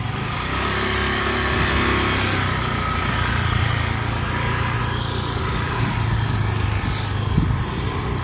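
Motor scooter engine running steadily.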